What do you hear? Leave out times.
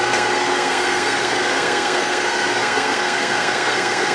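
Scattered clicks and knocks of metal parts being handled on a hydraulic tube bender.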